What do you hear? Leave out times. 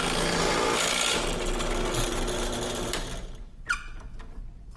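Drill press running with a 7/16-inch bit boring a depth-stopped hole into a wood block held in a cross slide vise.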